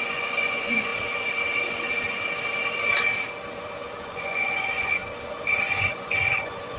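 Manual metal lathe's tool bit cutting an aluminium pulley, giving a high-pitched whine over the steady hum of the running lathe. The cutting whine holds for about four seconds, then comes in three or four short bursts as the feed stops and starts.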